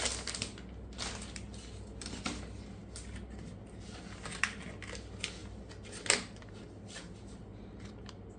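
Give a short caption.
Clear plastic packaging sleeve crinkling as it is handled and opened.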